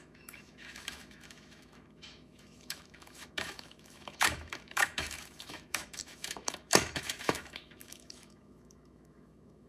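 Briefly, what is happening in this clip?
Pink watermelon slime being poked, squeezed and stretched by hand on a metal baking sheet.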